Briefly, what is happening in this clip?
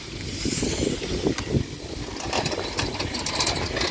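A fixed-grip quad chairlift's haul rope and chair grip rolling over a tower's sheave train.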